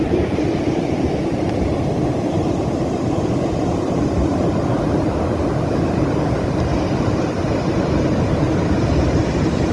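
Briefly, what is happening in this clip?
Steady roar of heavy ocean surf breaking on the beach, mixed with wind on the microphone.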